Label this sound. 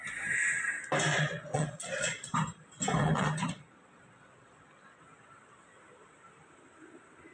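angle grinder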